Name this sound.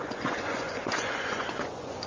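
footsteps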